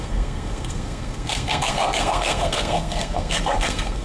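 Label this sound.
knife cutting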